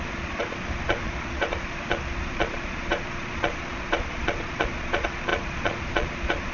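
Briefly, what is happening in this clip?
Score-playback snare drum playing an exercise as an even, steady stream of dry, tick-like strokes, over a faint steady hum.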